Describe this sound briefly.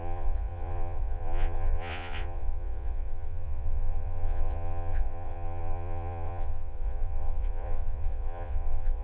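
Yamaha SR400's air-cooled single-cylinder four-stroke engine idling steadily while the bike stands still, heard through a bike-mounted action camera's housing, with scattered sharp ticks.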